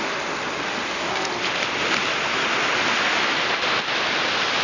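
Steady rushing noise of surf breaking on the beach, swelling a little partway through.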